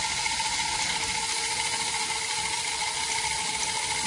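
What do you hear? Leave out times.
American Toy Airship Company Whizzer toy steam turbine running: steam jets from the small tube on its tin can boiler and spins the turbine wheel. It makes a steady hiss with a whining tone that drifts slightly in pitch.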